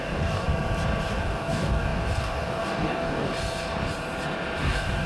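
A machine running steadily, with a constant high whine over a low rumble and hiss.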